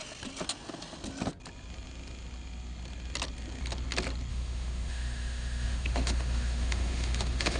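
A machine mechanism running: a low hum that builds up from about two seconds in, with scattered sharp clicks and ticks throughout and a brief thin tone near the middle.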